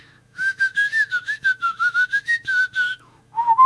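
A man whistling a short, wandering tune. It stops just after three seconds and starts again a little lower about half a second later.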